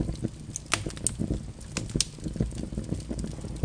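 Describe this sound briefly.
Wood fire burning in a fireplace: a steady low rush of flames with frequent, irregular crackles and pops from the burning logs.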